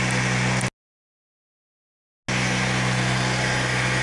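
Speedboat engine running at a steady speed under a hiss of water and wind. About a second in, the sound cuts out to dead silence for about a second and a half, then the engine returns unchanged.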